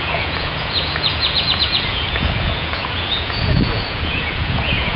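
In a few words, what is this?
bird ambience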